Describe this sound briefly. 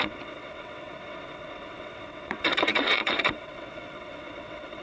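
Hands handling a plastic clock case and the wires of its movement.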